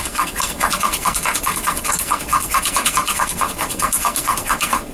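A spatula stirring and scraping a soft aloe-gel cream around a small mixing bowl, in quick, even strokes of about six a second that stop near the end.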